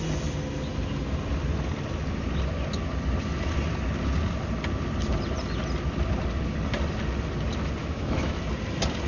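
Maruti Zen hatchback driving on the road, heard from inside the cabin: a steady low rumble of engine and tyres, with a few sharp clicks scattered through.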